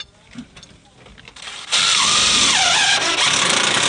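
Cordless driver running a screw into steel building siding, starting about two seconds in: a motor whine that bends down in pitch as it loads, a brief drop, then a second run that ends in a rapid clatter as the screw seats.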